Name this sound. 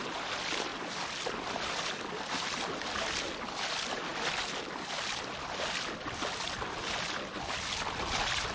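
water splashing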